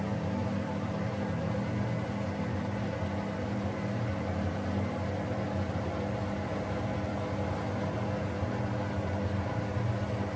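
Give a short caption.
Steady electric hum of a small bathroom extractor fan, with a low droning tone.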